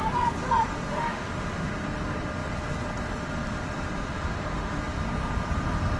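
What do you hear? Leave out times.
Outdoor urban ambience.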